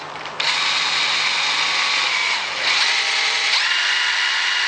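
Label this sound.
cordless drill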